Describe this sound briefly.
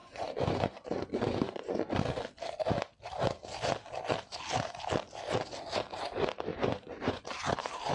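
Frozen white ice balls being bitten and chewed, a dense run of crisp crunches without a break.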